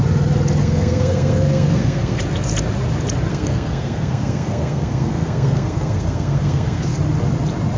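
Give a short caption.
A motor vehicle's engine running steadily with a low hum.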